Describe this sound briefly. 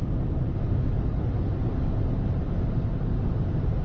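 Steady flight-deck noise of a Boeing 747-400 freighter in descent: a dense, even low wash of airflow and engine noise.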